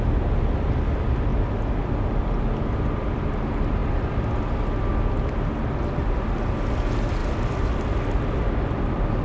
Arrival of the ferry at the Saint-Malo seaport
Nice weather, sunny, no wind, calm and quiet sea.
Recorded from the jetty with a H4n in stereo mode.
Motors from the ferry.
Machines from the ramp for passengers.
People passing by, adults and kids talking.
Ramp for passengers
Saint-Malo, France